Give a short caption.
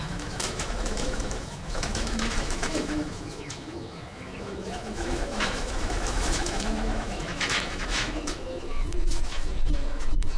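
Domestic pigeons cooing in low, repeated phrases, with scattered sharp clicks.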